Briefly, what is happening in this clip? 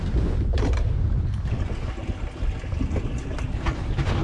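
Wind buffeting and handling rustle on a body-worn camera's microphone, with scattered clicks and knocks as a bass is put into the boat's livewell.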